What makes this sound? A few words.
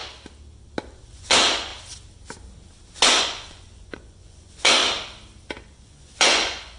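mallet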